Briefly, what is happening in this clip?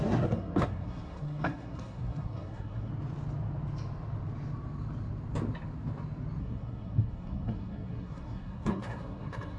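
Alpine coaster cart rolling along its steel rail track.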